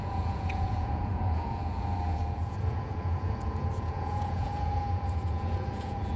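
Interior running noise of a Stadler GTW Class 425.95 metre-gauge electric railcar under way: a steady low rumble from the wheels and track, with a high whine from the electric drive that drifts slightly in pitch.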